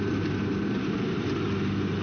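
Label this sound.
combine harvester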